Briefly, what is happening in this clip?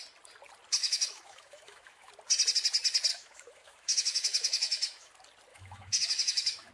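Songbird 'tembakan' calls used as mastering material for competition birds.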